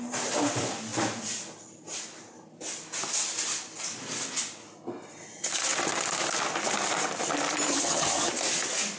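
Shredded cheese being picked up by hand and sprinkled over a pizza: soft scattered pattering and rustling. Past the middle it turns into a louder, denser stretch of crackly rustling as the hand gathers more cheese.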